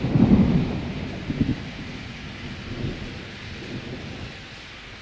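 Thunder rumbling, loudest in the first two seconds, then rolling on in a few weaker swells and dying away about four and a half seconds in, over a steady hiss of rain.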